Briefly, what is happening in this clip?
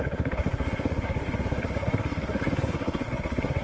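Dirt bike engine running under way on a gravel road, its pitch rising and falling with the throttle, over a steady rush of wind and tyre noise.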